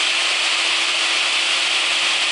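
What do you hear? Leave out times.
Electric drill in a drill stand running at a steady speed, its 6 mm bit boring a hole into a 15 mm plumbing pipe end cap; a loud, even motor whine.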